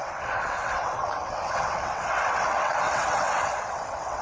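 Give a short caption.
Sea surf washing onto a beach in strong wind, swelling and easing.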